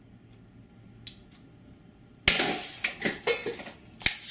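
Airsoft grenade launcher firing: a sudden loud pop about two and a half seconds in, then a few sharp clatters and knocks over the next two seconds.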